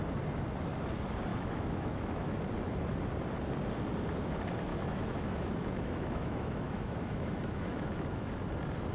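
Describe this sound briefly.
Wind rushing over a motorcycle-mounted camera's microphone, with the road and engine noise of the motorcycle riding along at a steady speed.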